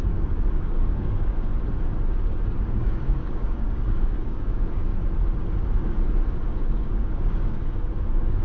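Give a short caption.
Steady road noise of a car driving on a highway, heard from inside the cabin: a constant low rumble of tyres and engine with no breaks.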